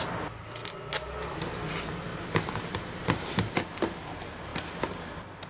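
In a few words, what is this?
label printer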